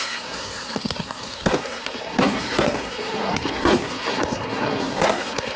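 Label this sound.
fireworks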